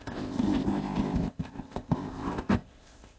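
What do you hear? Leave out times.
Cardboard shipping box being opened by hand.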